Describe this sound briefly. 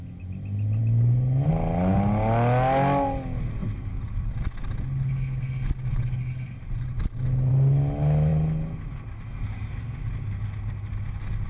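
Exhaust of a 2006 Audi A6 3.2 Quattro's 3.2-litre V6 running with its mufflers removed (cats and resonators still in place), heard from beside the tailpipes through a cased action camera.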